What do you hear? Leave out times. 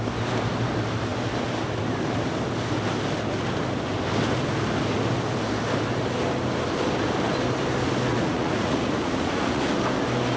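Twin Yamaha 300 V6 outboards on a Robalo R302 center console running at cruising speed, with the rush of the hull's wash and wake and wind on the microphone.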